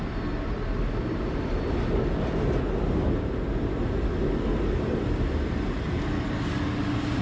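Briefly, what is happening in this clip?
Kawasaki Type K light rail car pulling into an underground station: a low rumble of wheels on the rails that grows louder as it passes close. A steady hum sets in as it comes to a stop.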